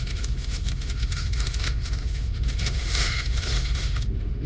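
Steady low rumble of a parked car's engine idling, heard inside the cabin, with paper sandwich wrapper crinkling and chewing over it; the crinkle is loudest about three seconds in.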